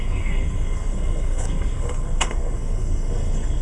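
Outdoor background noise: a steady low rumble with a few faint bird chirps in the first half-second, and one sharp click about two and a half seconds in.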